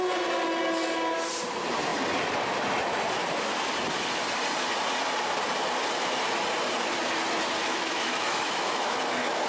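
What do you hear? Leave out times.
Passenger train coaches rolling past at speed with steady wheel clatter.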